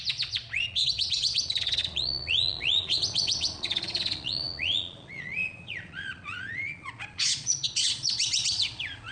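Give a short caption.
Long-tailed shrike (cendet) singing loudly.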